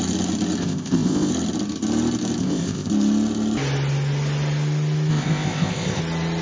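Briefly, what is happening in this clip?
Single-turbo VQ35HR 3.5-litre V6 in a Nissan 240SX revving hard several times with an uneven, wavering note.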